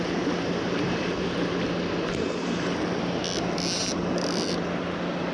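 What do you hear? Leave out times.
Steady rushing of fast-flowing creek water.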